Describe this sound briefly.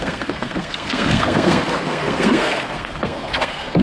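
Kayak moving down a fast-running creek: water rushing and splashing around the boat, with irregular knocks and splashes scattered through.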